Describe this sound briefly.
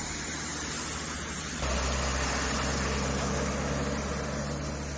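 Steady vehicle and road noise at a roadside: a low engine hum under a hiss of tyres on wet tarmac.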